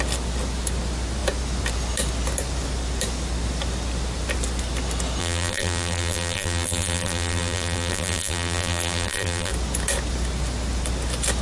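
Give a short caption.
Irregular sharp clicks and ticks of a thin lock pick working the pins of a brass half Euro cylinder held under tension. The cylinder is held in a false set, and the pins click as they are lifted and set.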